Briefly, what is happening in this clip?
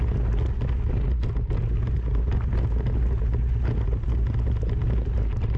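Wind buffeting on the microphone: a heavy, steady low rumble with an even hiss over it, unbroken throughout.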